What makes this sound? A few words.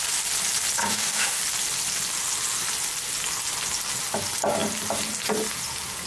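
sizzling steak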